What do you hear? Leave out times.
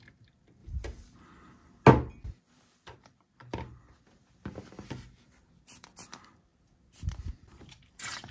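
Hard plastic parts of a Mack hauler paint-shop toy playset being handled and fitted together, making scattered clicks, taps and knocks.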